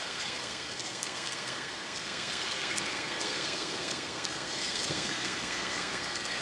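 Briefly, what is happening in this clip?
Steady rain falling, an even hiss with sharp drip ticks scattered through it.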